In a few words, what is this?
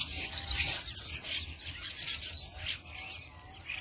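birds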